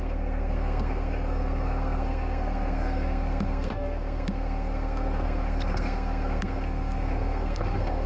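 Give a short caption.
John Deere 1025R compact tractor's three-cylinder diesel engine running steadily, with scattered sharp clicks and knocks.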